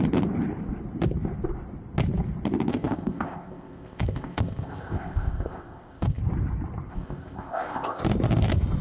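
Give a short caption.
Aerial fireworks shells bursting in quick succession.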